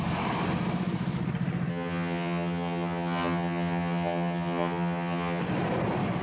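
Engine of an Uragan Taiga 2000 motorized snow tow pusher (motor dog) running steadily at an even pitch.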